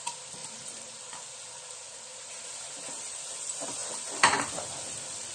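Chopped onions sizzling in hot oil in a pan, stirred with a wooden spoon as they fry toward light golden brown. A sharp knock about four and a half seconds in.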